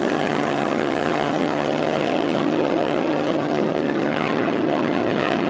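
V8 engines of a field of dirt late model race cars running on the track: a loud, steady drone with a slightly wavering pitch.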